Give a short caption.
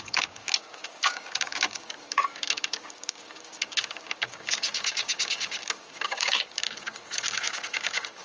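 Hand tools working on car battery hardware.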